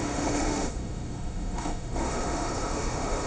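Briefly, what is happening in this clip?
Electric impact wrench hammering nuts down onto the carriage bolts of a steel bracket, running in bursts.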